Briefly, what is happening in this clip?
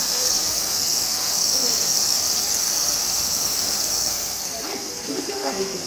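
A steady, shrill chorus of summer cicadas in the trees. It drops out and changes level abruptly several times.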